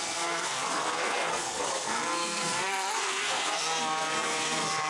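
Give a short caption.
Several 2WD radio-controlled racing buggies running together, their motors whining and gliding up and down in pitch again and again as they accelerate and brake around the track.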